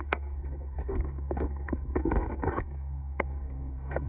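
A steady low hum under scattered short clicks and scuffs of footsteps and a handheld phone being moved.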